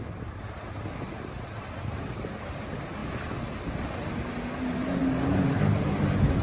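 Jet ski engine running as the craft approaches, its note growing louder and standing out from about four seconds in, with wind noise on the microphone.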